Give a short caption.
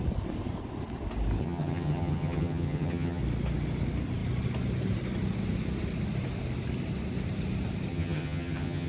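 Engines of passing vehicles running as a steady low rumble.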